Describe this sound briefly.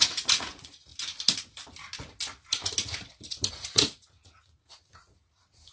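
Pug puppy pawing and jumping at a mirror: its claws click and scratch against the glass and the hard floor in rapid bursts of clatter, three long bursts with a short one in between.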